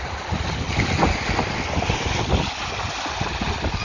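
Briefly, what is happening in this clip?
Wind gusting across the microphone, with small sea waves washing onto the beach.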